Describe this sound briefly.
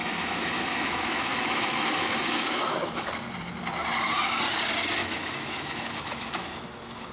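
Radio-controlled Hummer model's motor whining as it drives about, its pitch rising and falling with speed.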